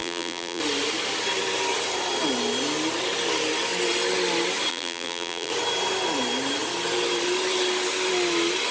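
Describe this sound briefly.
Hoover Elite Rewind Plus bagless upright vacuum running on carpet as it is pushed back and forth: a steady whine and rush of air.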